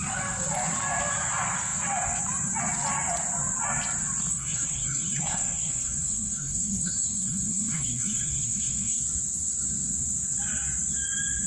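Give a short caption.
Steady high-pitched insect chorus from summer brush.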